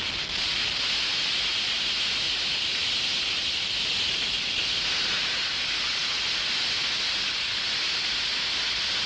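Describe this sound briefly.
A torch flame hissing loud and steady as it plays on a metal sculpture and melts the metal.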